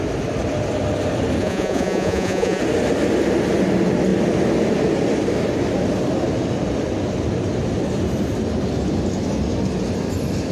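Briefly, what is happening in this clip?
ChS8 electric locomotive and its passenger coaches rolling past with a steady rumble and wheel clatter on the rails.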